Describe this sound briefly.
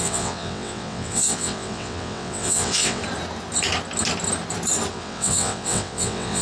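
Light, irregular clicks and taps as appe are set down and shifted around on a stainless steel plate, with fingers touching the metal rim and bowls.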